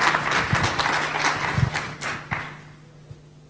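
Audience applauding, the clapping dying away about two and a half seconds in.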